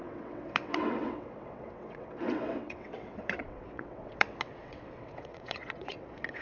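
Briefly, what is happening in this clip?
Eggs being cracked one after another into a stainless steel mixing bowl: repeated sharp taps of shell on the rim, with shell crackle and handling clatter.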